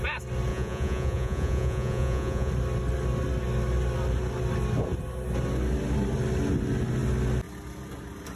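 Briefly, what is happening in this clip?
Skid steer engine running steadily under throttle as the machine is driven.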